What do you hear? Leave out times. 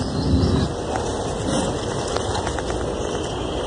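Handling noise from a scoped air rifle being swung and aimed.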